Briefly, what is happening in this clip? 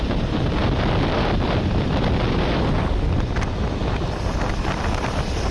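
Heavy wind rushing and buffeting over the microphone of a motorcycle riding at highway speed, with a few stronger gusts.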